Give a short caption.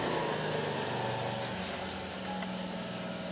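A small engine running steadily with a low hum.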